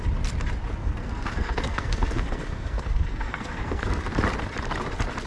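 Mountain bike riding down a dirt trail: heavy wind rumble on the camera microphone, with tyre noise and frequent clicks and rattles from the bike going over the ground.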